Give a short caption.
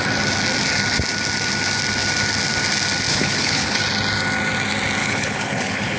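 Corn-snack filling extruder line running: a steady mechanical clatter with a constant high hum.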